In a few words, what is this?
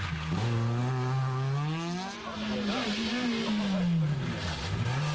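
rally car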